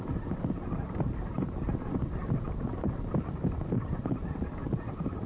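Wind rushing over a phone microphone on a moving bicycle, with a steady road rumble and irregular light knocks and rattles a few times a second.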